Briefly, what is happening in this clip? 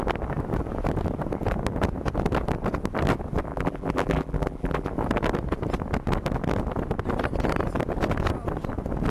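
Wind buffeting the microphone over the road and engine noise of a car driving, a loud steady rumble with constant irregular gusts.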